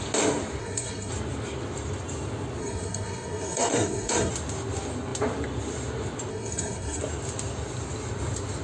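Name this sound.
kitchenware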